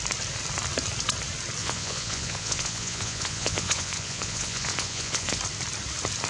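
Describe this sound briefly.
Steady rain falling, with many separate drops heard as sharp ticks, and a few low rumbles.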